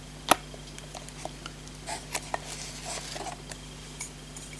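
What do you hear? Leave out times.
Plastic clicks and handling noise from a small solar LED light's plastic housing being turned and fingered.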